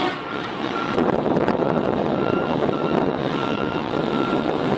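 Reversing alarm on heavy mining equipment beeping repeatedly at one steady pitch over loud engine and machinery noise. A horn-like tone cuts off just after the start.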